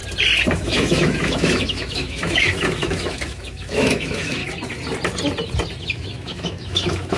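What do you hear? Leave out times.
Chickens clucking now and then, among scattered knocks and rustling.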